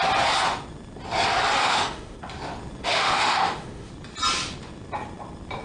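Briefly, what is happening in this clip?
Steel card scraper being pushed in repeated strokes across a European beech cutting board, a rasping scrape with each pass as it shaves off dried glue squeeze-out and levels the slightly proud joints.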